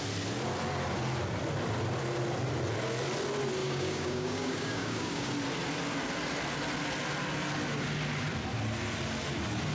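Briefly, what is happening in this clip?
A pack of dirt late model race cars racing together, their V8 engines loud and overlapping, the pitch rising and falling as they accelerate and lift through the turns.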